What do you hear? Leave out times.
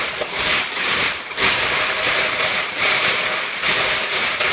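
Sheets of white packing paper crinkling and rustling continuously as hands crumple them and wrap them around a silver candlestick.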